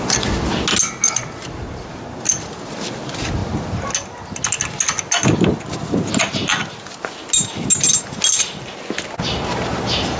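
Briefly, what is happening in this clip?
Metal hand tools clinking and clicking as a spark plug socket and wrench are worked in a motorcycle engine's plug hole. The sharp metallic clicks come in irregular runs, with a light ringing during the first run.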